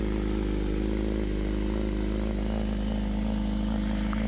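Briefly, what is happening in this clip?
Sport motorcycle engine idling steadily, holding one even pitch with no revving.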